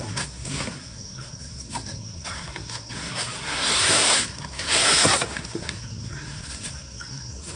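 Packaging rustling and scraping inside a cardboard shipping box as it is unpacked, with two longer rustles about three and a half and five seconds in and a few light knocks.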